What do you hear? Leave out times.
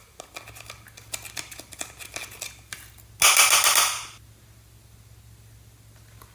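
Thin metal tool scraping and picking at pressed eyeshadow pans, in repeated runs of fine scratchy clicks.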